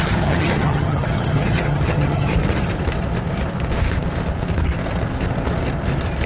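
Footsteps of someone walking on pavement, an uneven run of light knocks over a continuous low rumble on the microphone.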